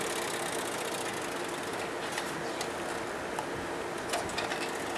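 A steady mechanical hum, with a few light clicks from a bicycle being turned around.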